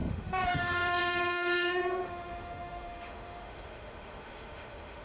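2TE116 diesel locomotive's horn sounding one long blast of about a second and a half at a single pitch, trailing off after it stops, over wind rumbling on the microphone.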